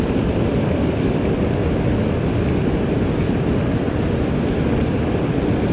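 Steady low rumbling noise of wind buffeting the microphone.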